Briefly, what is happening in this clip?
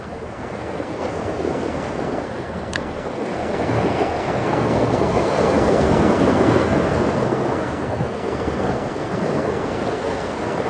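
Surf washing against a jetty, with wind.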